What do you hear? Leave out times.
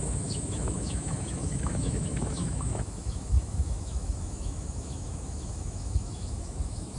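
Insects buzzing in a steady high-pitched drone.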